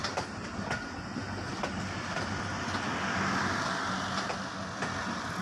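Pakistan Railways passenger coaches rolling past as the train pulls out of the station: a steady rumble and rush of wheels on rail, with wheels clacking over the rail joints every half second or so. The noise swells a little about three seconds in.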